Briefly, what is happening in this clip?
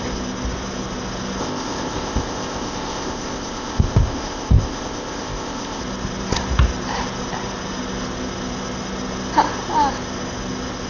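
Steady hiss and electrical hum from a low-quality webcam microphone.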